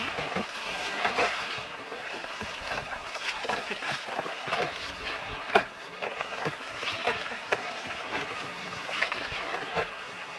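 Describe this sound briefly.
Rapids rushing and waves splashing against the bow of a foam kayak.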